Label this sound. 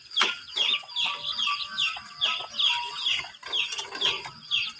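chick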